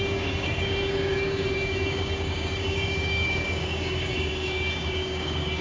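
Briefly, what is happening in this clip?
Vehicle engine running steadily with a low hum throughout.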